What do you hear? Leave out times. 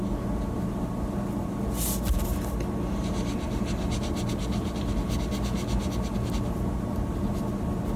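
Felt-tip markers scratching on paper in short strokes while coloring, with a few sharp knocks from a marker being set down or tapped on the table, over a steady background hum.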